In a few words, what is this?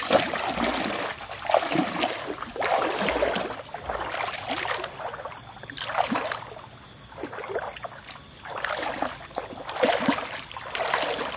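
wading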